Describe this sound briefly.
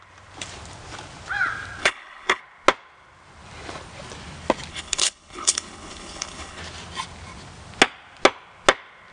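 Axe chopping into a log on a chopping block, hewing it flat.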